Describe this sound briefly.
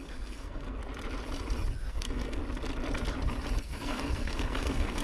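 Mountain bike rolling fast down a dirt flow trail: tyre noise and rattling knocks from the bike, under a constant low rush of wind on the action camera's microphone.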